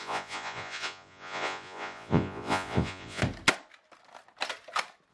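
Rustling and knocking close to the microphone, as the handheld camera is jostled in a scuffle: an irregular run of rustles, clicks and thumps, the loudest thump about three and a half seconds in.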